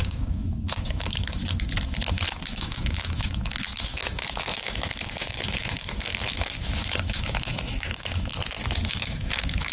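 A plastic parts bag crinkling and rustling as it is handled, a dense run of small irregular crackles.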